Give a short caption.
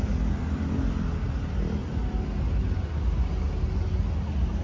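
Steady rumble of road traffic with people chatting around.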